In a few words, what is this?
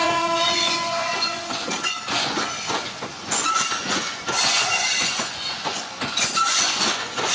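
train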